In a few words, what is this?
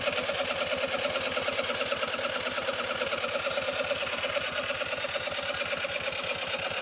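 scooter engine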